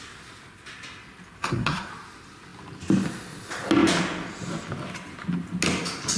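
Butt assembly of a Heckler & Koch G41 rifle being slid off the receiver and set down: a few separate short knocks and scrapes of polymer and steel.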